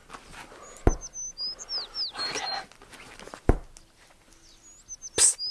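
A songbird singing a short phrase of quick falling whistled notes, twice, about four seconds apart, with two sharp knocks between them.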